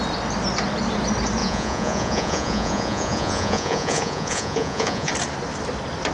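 Pheasant eggs clicking against each other and the plastic as they are set by hand into incubator trays: scattered sharp clicks from about halfway through, over a steady low rumble.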